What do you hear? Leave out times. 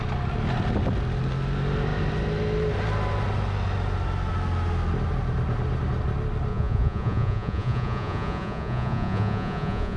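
Honda CMX 500 Rebel's parallel-twin engine running on the road.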